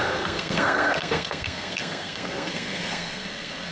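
A person's short sniff about a second in, followed by a few faint clicks, then quiet room tone.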